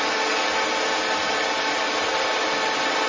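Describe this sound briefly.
CNC lathe turning a metal velocity-stack trumpet: a steady cutting hiss over several steady whining tones from the running machine.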